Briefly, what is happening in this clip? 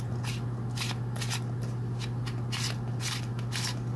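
Fingers gripping and twisting the plastic shell of a Sphero Mini robotic ball to open it: irregular small clicks and scrapes of skin and plastic, over a steady low hum.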